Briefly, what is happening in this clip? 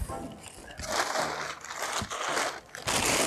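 Crumpled white packing paper rustling and crackling as it is pulled out of a cardboard box during unpacking.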